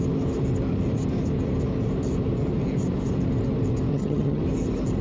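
Steady road noise of a car cruising at motorway speed, heard from inside the cabin: tyre rumble on the asphalt with an even engine and drivetrain hum.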